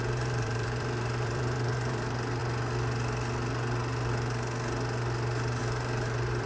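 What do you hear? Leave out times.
Film projector running: a steady motor hum and whir that holds at an even level, with no change as the shots change.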